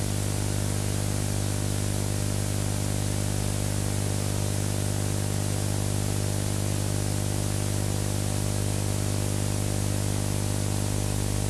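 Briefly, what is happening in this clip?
Steady low electrical hum with a layer of hiss and nothing else: the background noise of an old analog recording.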